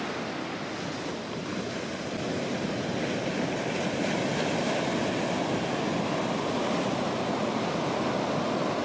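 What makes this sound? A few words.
ocean waves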